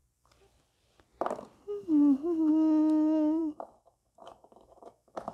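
A child humming one held note for about two seconds, with a slight dip in pitch at its start. A few faint clicks follow near the end.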